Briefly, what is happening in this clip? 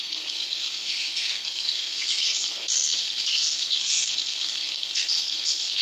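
A flock of swiftlets twittering without a break: a dense, high chatter of rapid, overlapping chirps.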